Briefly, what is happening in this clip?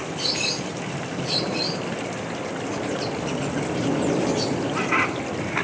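Macaws giving short, harsh squawks.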